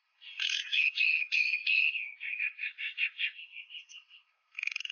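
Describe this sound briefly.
Common myna calling.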